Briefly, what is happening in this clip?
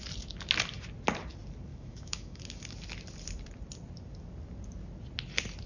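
Plastic piping bag crinkling and crackling in the hand as it is squeezed to pipe slime.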